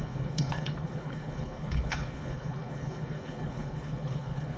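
A few faint clicks of computer keys and mouse buttons, about half a second in and again near two seconds, over a low steady hum.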